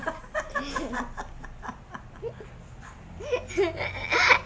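A young girl giggling and laughing, loudest near the end, with a few short clicks of plastic spoons against the ice-cream tub early on.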